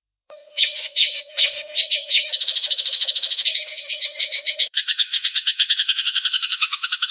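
Masteran recording of songbird and insect calls: after a short gap, sharp high chirps quicken into a fast rattling trill over a steady low tone. About four and a half seconds in it cuts abruptly to a denser, lower, unbroken trill, as the mix changes to another call.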